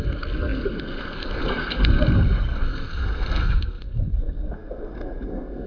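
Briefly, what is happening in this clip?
Muffled underwater noise picked up by a submerged action camera while snorkeling: a steady low rumble with irregular gurgling surges of water moving past the housing.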